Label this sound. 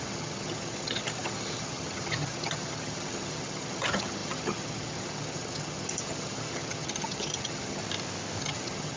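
computer mouse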